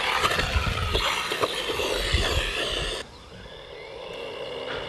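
Brushless motor of an MJX 16207 Hyper Go RC buggy whining and changing pitch with the throttle, with low thumps as the car tumbles beside the ramp. About three seconds in the sound cuts to a quieter stretch where the motor's whine is fainter and rises as the car accelerates.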